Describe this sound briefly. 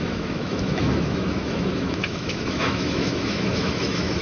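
Metal wok ladle clanking now and then against a steel wok and a plate as fried rice is scooped and heaped.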